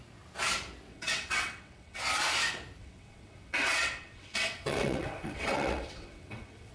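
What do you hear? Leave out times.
A trowel scraping and scooping tile mortar in a plastic tray: a series of short rasping strokes.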